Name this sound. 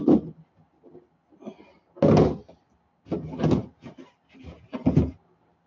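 plastic tub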